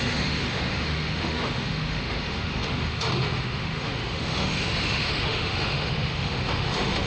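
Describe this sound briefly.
Steady low vehicle engine and traffic rumble on a highway roadside.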